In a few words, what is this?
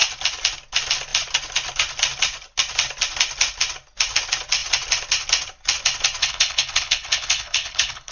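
typewriter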